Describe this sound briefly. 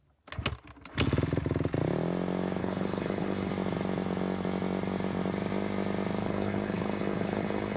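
Honda dirt bike's single-cylinder engine: a few short sharp attempts.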